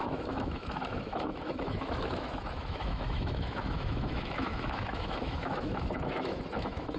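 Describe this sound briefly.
Orange Stage 6 mountain bike descending a rough dirt trail: constant rumble of tyres over dirt and roots with rapid knocks and rattles of the chain and frame over the bumps.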